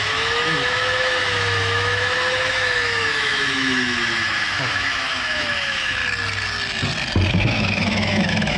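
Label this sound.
angle grinder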